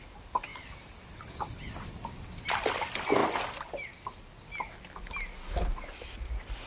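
A trout splashing at the surface as it takes the fly and is hooked, a burst of splashing about two and a half seconds in. Short high chirps come and go throughout, over a low rumble of wind on the microphone.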